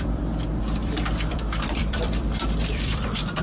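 A run of irregular light clicks and taps, one sharper tap about two and a half seconds in, over a low steady hum that stops about three and a half seconds in.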